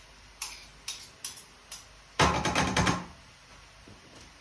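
Kitchen utensils and containers knocking on the counter: a few light taps, then a louder clatter lasting under a second about halfway through.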